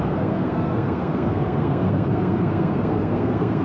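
Steady rushing background noise with no voice, holding an even level throughout.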